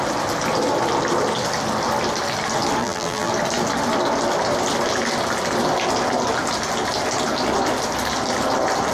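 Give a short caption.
Steady rain falling, with many separate drops ticking against nearby surfaces.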